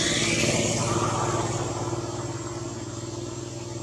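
A motor vehicle engine running as it passes, loudest about half a second in and then slowly fading.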